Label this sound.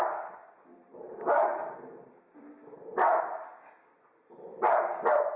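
dog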